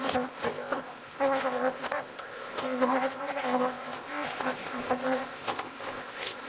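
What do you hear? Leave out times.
Many honeybees buzzing close around an opened hive, a steady drone whose pitch wavers. Scattered clicks and scrapes of a metal hive tool prying at the wooden hive box and frames.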